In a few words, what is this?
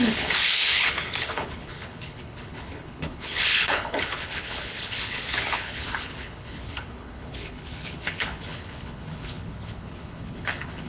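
paper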